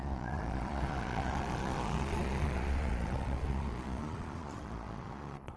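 A motor vehicle passing close by: engine hum and tyre noise swell to a peak about two to three seconds in, then fade.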